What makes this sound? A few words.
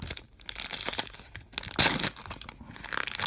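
card pack wrapper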